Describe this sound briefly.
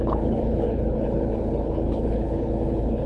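Steady low rumble of a boat motor running, with a few faint light clicks over it.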